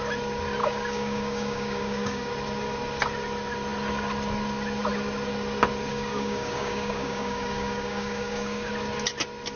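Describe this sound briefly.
A steady mechanical hum.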